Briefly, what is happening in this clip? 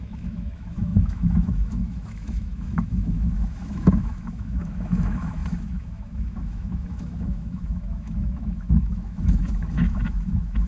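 Wind buffeting the microphone over water rushing past a Hobie sailing kayak under sail.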